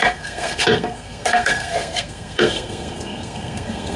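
A spoon knocking and scraping against a tin can while tomato sauce is emptied from it into a slow cooker: about six light knocks in the first two and a half seconds.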